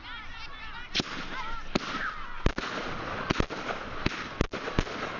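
Display fireworks going off: about ten sharp bangs in quick, uneven succession, starting about a second in, over crowd chatter.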